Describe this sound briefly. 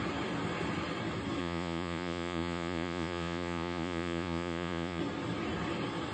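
A 1¼-inch LPG flamethrower torch and an oxy-LPG heating torch burning together with a steady, loud rushing noise as they preheat a boiler for silver soldering.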